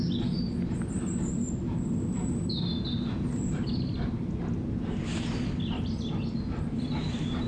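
Steady low rumble of a steam locomotive at a station, with small birds chirping several times over it.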